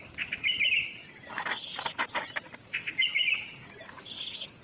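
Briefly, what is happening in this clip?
Birds chirping in short repeated calls, higher-pitched and falling later on.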